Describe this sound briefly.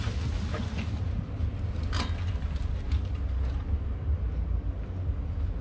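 Wind buffeting the microphone as a steady low rumble.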